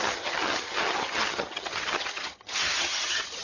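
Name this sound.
paper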